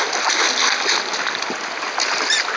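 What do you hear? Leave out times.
River water running steadily.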